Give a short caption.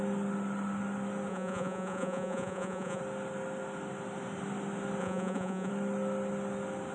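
COAIRE rotary screw air compressor running loaded: a steady mechanical hum with a low droning tone.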